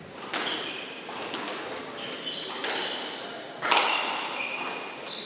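Squash rally: the rubber ball cracks off rackets and the court walls several times, the loudest hit about four seconds in, each echoing in the court. Short high squeaks of court shoes on the wooden floor fall between the hits.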